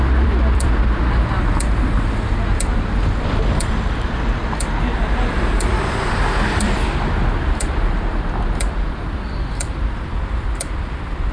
cologne, hansaring, ampelanlage
ampelanlage, signalklicken, verkehr
project: social ambiences/ listen to the people - in & outdoor nearfield recording